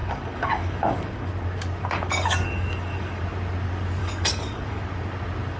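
Metal tools and wheel parts clinking and knocking: a handful of separate sharp clinks, the clearest about two seconds in, over a steady low hum.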